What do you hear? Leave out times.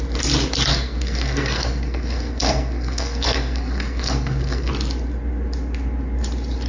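Hands squishing and kneading clear slime loaded with sequins, beads and glitter in a glass dish: a run of irregular sticky crackles, pops and crinkles, with occasional sharper clicks.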